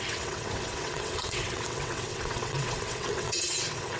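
Mutton broth bubbling steadily in an open aluminium pressure cooker on the heat, with one short sharp hiss or clatter about three and a half seconds in.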